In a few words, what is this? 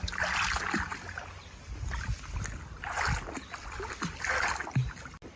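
water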